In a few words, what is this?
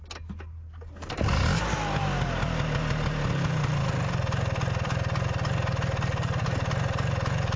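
scooter engine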